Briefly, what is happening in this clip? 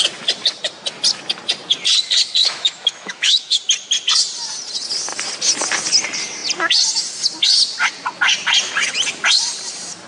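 Baby macaque crying in many short, high-pitched screams, one after another, while it begs its mother for milk.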